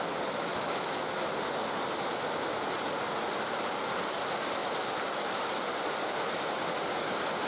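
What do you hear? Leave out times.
Steady sea surf breaking and washing on the beach.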